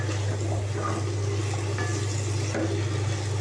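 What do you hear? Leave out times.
Wooden spatula stirring spiced black chickpeas in a pan: soft scrapes and a few light knocks.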